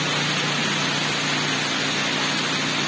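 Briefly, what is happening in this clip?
Heavy rain falling steadily on a paved road, a dense even hiss.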